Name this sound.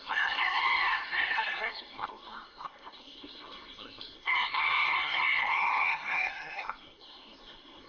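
rooster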